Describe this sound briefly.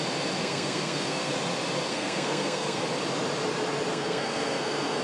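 Steady jet engine and air noise heard from inside the cockpit of a two-seat A-4 Skyhawk in flight: an even hiss with faint steady whines, unchanging throughout.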